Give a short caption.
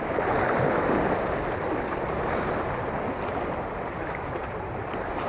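Small sea waves washing and splashing against the boulders of a rocky shore, a steady rushing sound.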